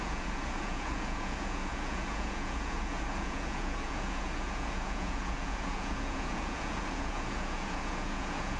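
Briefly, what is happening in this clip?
Steady running noise heard inside a Solaris Urbino 18 IV electric articulated bus on the move: a continuous deep road and tyre rumble with faint steady tones over it.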